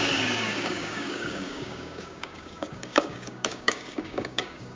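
Electric blender grinding a thick green chutney, its motor winding down and falling in pitch over the first second or two. Then a string of sharp, irregular clicks and knocks.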